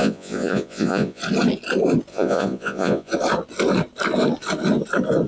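Hand milking a cow: jets of milk squirting from the teats into a pail, with strokes in a steady rhythm of about four a second.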